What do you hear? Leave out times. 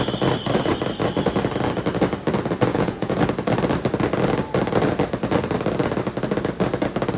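Fireworks display: a rapid, near-continuous barrage of bangs and crackling.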